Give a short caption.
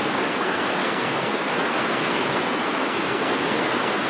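Shallow river water flowing over a stony bed: a steady, even rush of running water.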